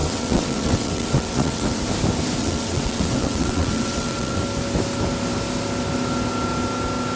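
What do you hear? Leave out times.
Motorboat engine running steadily at speed.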